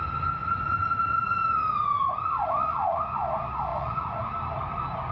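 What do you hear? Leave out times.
Police car siren wailing in slow rising and falling sweeps.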